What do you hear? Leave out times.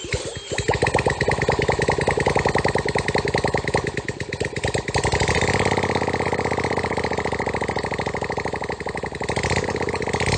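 A home-made 60-degree V-twin minibike engine with open exhaust ports and no pipes.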